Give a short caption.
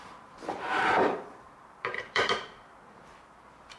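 Metal ladle scraping and clinking against a roasting dish while roast pork pieces are scooped out and served onto a plate. There are several short, irregular scrapes and clinks.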